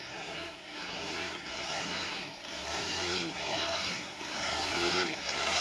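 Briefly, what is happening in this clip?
Desert Aircraft DA-100 twin-cylinder two-stroke petrol engine on a 106-inch MX-2 aerobatic model plane, its pitch rising and falling over and over as the throttle is worked.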